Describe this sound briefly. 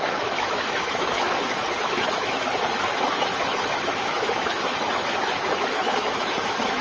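A small rocky forest stream flowing steadily over stones.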